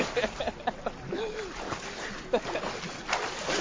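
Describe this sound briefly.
Two people splashing and thrashing in a pool.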